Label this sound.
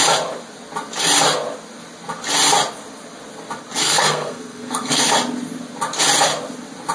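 sewing machine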